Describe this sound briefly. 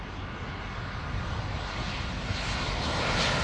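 Twin-engine jet airliner passing low overhead on final approach.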